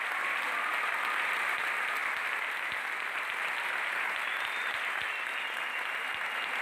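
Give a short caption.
Large audience and people on stage applauding steadily, a sustained round of clapping.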